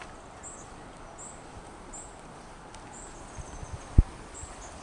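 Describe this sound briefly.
Outdoor ambience.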